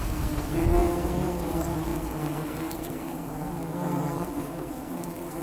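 Flying insects buzzing: several overlapping wing drones that waver in pitch, with a brief louder swell about half a second in.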